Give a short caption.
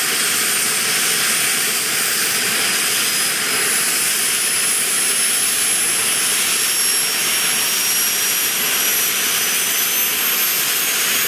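Small model turbine engine of a radio-controlled Lama SA 315B helicopter running with a steady hiss and a high whine that rises slowly in pitch as the engine spools up and the rotors come up to speed.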